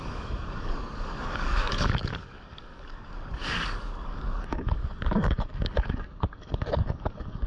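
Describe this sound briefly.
Sea water splashing and sloshing around a GoPro worn on a bodysurfer's head strap.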